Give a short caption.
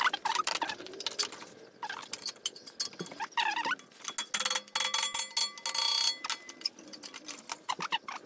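Clinks, knocks and rattles of G-clamps, hand tools and aluminium sheet being handled on a steel workbench.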